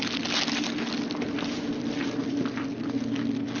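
Footsteps crunching on gravel, about two steps a second, over a steady low hum.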